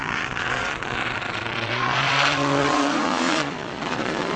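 Snowmobile engine revving hard as the sled accelerates, its pitch climbing, dropping off briefly a little over three and a half seconds in, then climbing again.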